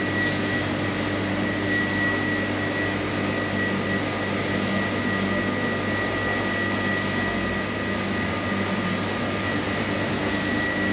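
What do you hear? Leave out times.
Steady mechanical hum and fan-like rushing of a butcher shop's refrigeration and ventilation machinery, with a thin high whine running through it.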